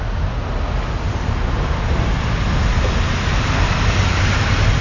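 Wind rumbling on the microphone with road-traffic tyre hiss, swelling about three and a half to four and a half seconds in as a car passes.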